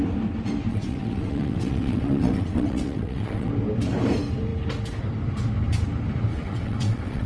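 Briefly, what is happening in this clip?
CC 201 diesel-electric locomotive moving slowly close by, its diesel engine running steadily while the wheels give many sharp clicks and clanks on the rails.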